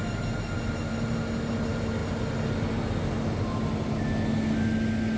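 Diesel engines of large farm tractors driving past close by in a slow procession, a steady low rumble and drone that grows louder as a tractor passes near the end.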